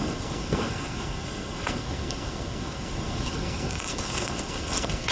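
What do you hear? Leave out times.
A deck of oracle cards being shuffled and handled.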